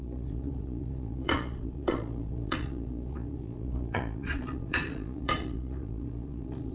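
Chef's knife cutting through corn bread, its blade clinking against the ceramic plate beneath: about seven sharp clinks over a few seconds.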